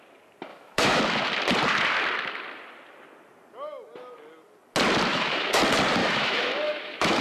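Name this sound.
rifle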